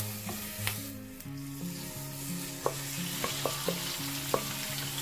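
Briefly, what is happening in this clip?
Raw chicken strips sizzling as they drop into hot olive oil in a nonstick frying pan.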